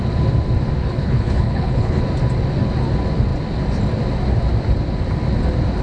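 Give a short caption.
Airbus A321 cabin noise while taxiing: a steady low rumble from the engines and the rolling undercarriage, with a faint steady whine above it.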